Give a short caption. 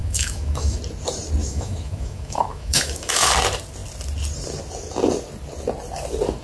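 Close-up eating sounds: a person slurping and chewing spaghetti with meat sauce and biting garlic bread, with irregular sharp mouth clicks and smacks.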